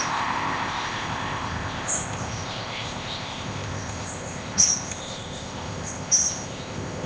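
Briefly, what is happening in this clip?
Small birds chirping in short, scattered calls over a steady low hum of distant traffic.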